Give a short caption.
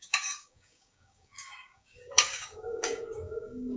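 A spoon clinking against an oil container and the rim of a hot kadai as several teaspoons of cooking oil are added, a run of short separate clinks.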